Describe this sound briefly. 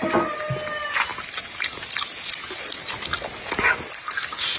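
Close-miked chewing of braised duck, with wet lip smacks and clicks.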